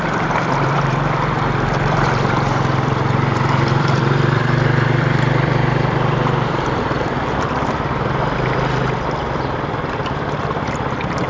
Irrigation waterway, Traffic Sound, Very hot weather
Zoom H2n MS+ XY
Fuli Township, Hualien County, Taiwan, 7 September 2014, 15:13